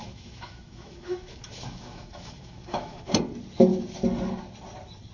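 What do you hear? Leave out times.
Light metallic clinks and knocks as the fuel pump and sending unit assembly, with its metal fuel lines and float arm, is worked out through the fuel tank opening.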